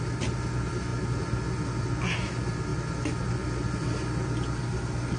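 A steady low hum, with two faint sharp metal clicks from a coilover shock and spring being worked in a spring compressor.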